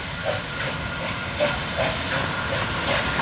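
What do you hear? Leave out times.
MÁV class 424 4-8-0 steam locomotive working a train.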